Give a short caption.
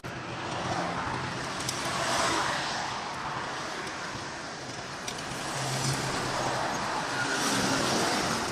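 Motor vehicle engine and road traffic noise.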